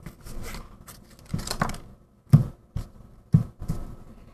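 Magic: The Gathering trading cards being handled and sorted: a scattered run of short taps, slides and rustles as cards are shuffled in the hands and set down on piles on a playmat.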